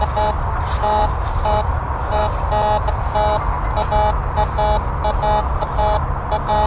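White's MX7 metal detector giving short, repeated beeps in quick, irregular bursts as its coil is swept back and forth over a shallow target that it reads as gold or foil.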